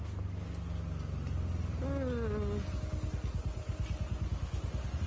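Motor vehicle engine running with a steady low hum that turns into a fast, even pulsing beat in the second half. A short falling voice-like sound comes about one and a half seconds in.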